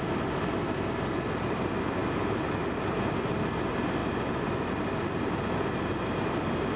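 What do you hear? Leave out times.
Tour helicopter's engine and rotor noise heard from inside the cabin: a steady drone with a few faint, steady whining tones above it.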